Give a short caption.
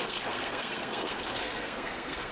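Tatra KT4D articulated tram running past on street track: a steady rumble of steel wheels on rail with scattered clicks over the rail joints, fading slowly as it moves away.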